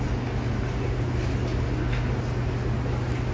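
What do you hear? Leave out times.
C751B MRT train standing at a platform, heard from inside the car.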